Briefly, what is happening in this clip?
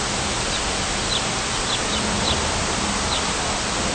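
Steady outdoor background hiss with small birds chirping faintly: a dozen or so short, high chirps scattered through.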